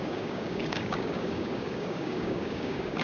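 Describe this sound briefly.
Small waves slapping and lapping against a kayak's hull over choppy water, with a steady rush of wind and scattered short splashes.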